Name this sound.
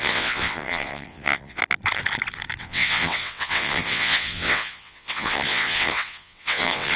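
splashing water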